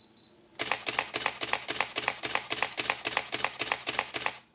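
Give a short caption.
Canon 5D Mark II DSLR firing a burst in continuous drive mode.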